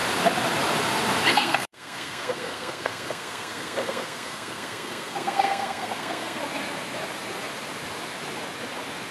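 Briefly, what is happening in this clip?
Steady rushing water.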